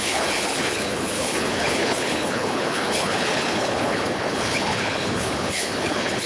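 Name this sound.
freight train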